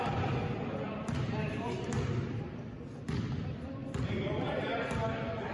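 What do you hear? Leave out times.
A basketball bouncing on a gym floor as it is dribbled, a handful of sharp irregular thuds, under indistinct voices of spectators and players talking and calling out.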